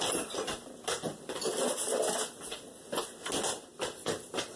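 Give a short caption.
A cardboard tube of refrigerated biscuit dough being handled, twisted and set down on a table: a dense run of knocks, taps and rustles as she tries to get it open.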